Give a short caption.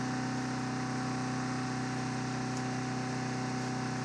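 Small engine idling with a steady, unchanging hum, not revving.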